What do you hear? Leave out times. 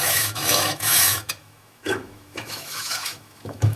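A 7/32-inch round file rasping across the teeth of a steel pole-saw blade held in a vise, sharpening the teeth one at a time.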